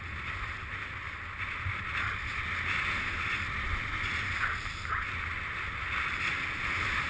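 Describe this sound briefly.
Skis hissing and scraping over groomed snow on a steady downhill run, with wind buffeting the microphone as a low rumble.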